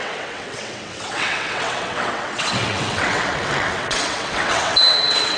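Table tennis rally: the celluloid ball is struck by the paddles and bounces on the table, giving sharp, irregular clicks that ring in a hall. A thin high-pitched squeak sounds about five seconds in.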